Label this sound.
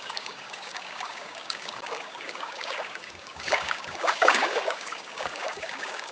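water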